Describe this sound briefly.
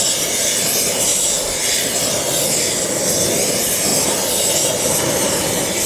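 Oxy-propane torch flame hissing steadily while it preheats a cast iron casting before welding.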